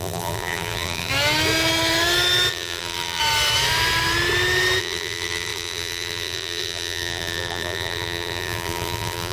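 Electric ducted fan of an RC T-45 model jet, a metal fan on a 4000kv outrunner motor run on a 3S LiPo, spooling up with a rising whine a second or so in. The whine wavers briefly, then holds a high steady pitch through the takeoff roll and eases slightly near the end.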